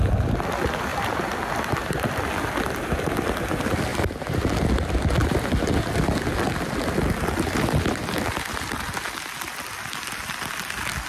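Waterfall water pouring and splashing straight onto the camera, a dense spatter of drops over low buffeting thumps of water striking the microphone. The low buffeting eases about three-quarters of the way through.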